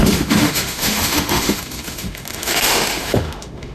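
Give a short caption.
Hands rummaging through a container of vintage and costume jewelry, packaging crinkling and pieces clinking.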